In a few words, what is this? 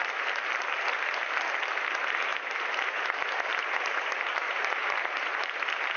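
audience applause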